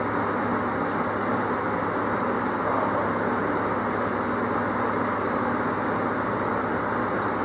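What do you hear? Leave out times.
A steady rushing noise with a low, even hum, as of a running fan or motor, with a few faint light clicks and squeaks over it.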